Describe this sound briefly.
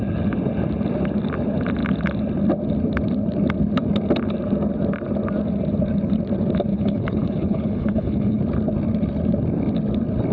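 Ride noise of a cyclocross bike racing over grass and dirt: steady wind rush and tyre rumble, with frequent sharp rattles and knocks from the bike over bumps.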